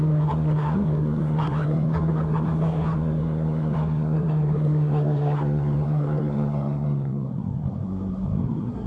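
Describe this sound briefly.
Open-top jeep engine running at a steady speed, heard from on board.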